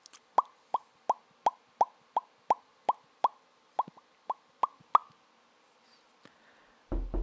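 A rapid, even series of about thirteen short, sharp pops, roughly three a second, each with a brief hollow ring, followed near the end by a louder low thud.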